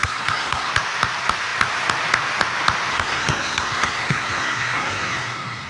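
Congregation applauding, with one nearby pair of hands clapping sharply about four times a second over the crowd for the first few seconds. The applause dies away near the end.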